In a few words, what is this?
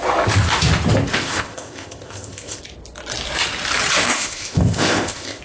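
mylar sheet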